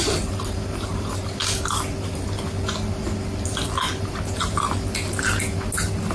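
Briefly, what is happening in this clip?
A person chewing food with the mouth close to the microphone: faint, wet mouth sounds with scattered soft clicks.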